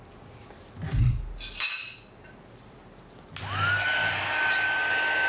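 Heat gun switched on about three seconds in: its motor whines up quickly to a steady high pitch and runs on with a loud rush of air. Before it, a few knocks and a clatter as things are handled on the bench.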